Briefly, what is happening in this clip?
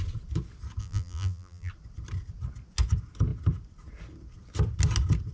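Laser-cut plywood parts of a wooden mechanical calendar model kit clicking and knocking as they are fitted and turned by hand. The sharp clicks come in small clusters.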